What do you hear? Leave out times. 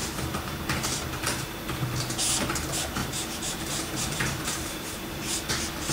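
Black felt-tip pen scratching on paper in faint, short, irregular strokes as it draws lines.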